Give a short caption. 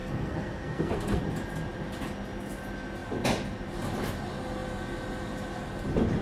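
Inside a Tatra T4DC tram: a steady electrical hum with a few sharp clunks and knocks.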